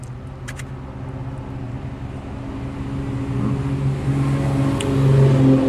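A motor vehicle's engine running with a steady low hum that grows louder from about two and a half seconds in, as if drawing closer.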